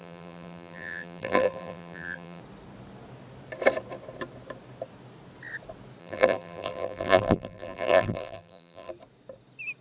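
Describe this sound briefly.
Rainbow lorikeets feeding on fruit right at the microphone: irregular clusters of clicks and taps from their beaks biting and tearing the fruit, mixed with soft short chirps and a few high thin squeaks.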